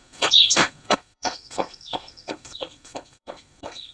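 Hands tapping on the lower back through clothing, a string of soft taps about three a second that fade out toward the end, heard through a video call's audio.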